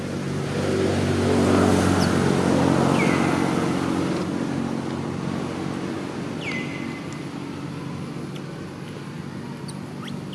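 A motor vehicle's engine passing by, growing louder to a peak about one and a half seconds in and then fading away. Three short high chirps that drop in pitch sound over it, near the middle and near the end.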